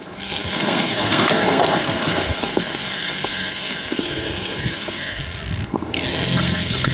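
Spinning fishing reel being cranked while a fish is played, heard as scattered small clicks over a steady outdoor hiss, with one sharp knock about one and a half seconds in.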